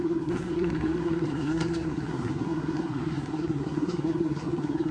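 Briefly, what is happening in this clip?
Small walk-behind double-drum road roller's engine running steadily as it compacts fresh hotmix asphalt, a constant even hum that does not change.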